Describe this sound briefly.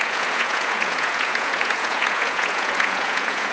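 Audience applauding steadily, a dense patter of many hands clapping without a break.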